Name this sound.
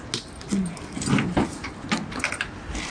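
keys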